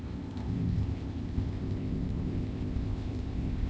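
Motorboat engine running, its note shifting and growing a little louder during the first two seconds.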